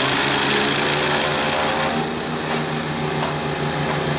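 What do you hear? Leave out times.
Petrol-engined M500/24 wood chipper running.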